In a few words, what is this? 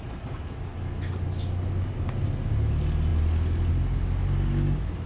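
traffic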